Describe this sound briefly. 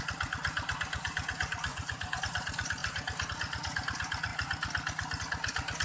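Single-cylinder diesel engine of a two-wheel walking tractor running steadily under load as it pulls its cage wheels through a flooded rice paddy, a fast, even chugging.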